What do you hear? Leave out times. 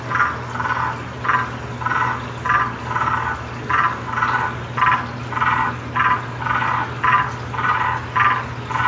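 Male waxy monkey tree frog (Phyllomedusa sauvagii) giving its mating call.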